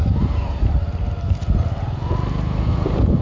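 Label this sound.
wind noise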